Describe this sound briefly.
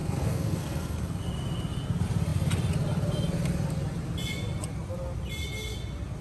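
Steady low rumble of road traffic passing.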